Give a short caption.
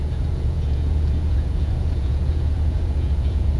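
Steady low rumble of engine and tyre noise inside a moving car, picked up by a dashcam's built-in microphone.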